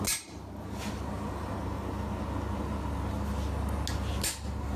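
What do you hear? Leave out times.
Hammer striking a hand punch into hot steel on an anvil.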